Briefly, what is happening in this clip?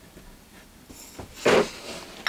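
Scattered light clicks and knocks of small objects being handled.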